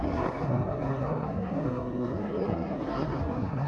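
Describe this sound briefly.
Several autocross buggies' engines racing, revving hard with the pitch repeatedly climbing and dropping as they accelerate and ease off, often overlapping.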